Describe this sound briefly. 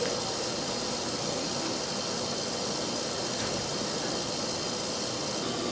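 Electric mixer running steadily, its flat beater churning thick chocolate fudge mixture in a metal bowl.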